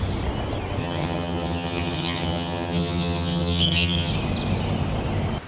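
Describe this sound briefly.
Songbirds chirping and trilling over a steady low outdoor rumble.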